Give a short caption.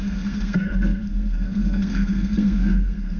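Fishing boat engine running under a haze of wind and sea noise, with a steady hum.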